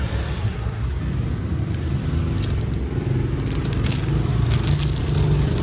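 Steady low rumble of road traffic. Scattered short crackling and scraping noises come in roughly the second half.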